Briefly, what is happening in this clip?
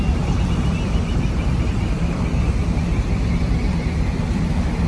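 Hummer H2's V8 engine idling with a steady low rumble.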